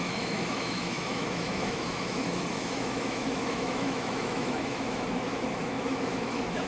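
Fukuoka City Subway 2000-series train running steadily through a tunnel, heard from inside the passenger car: a continuous rumble of wheels on rail and running gear with a faint steady whine over it.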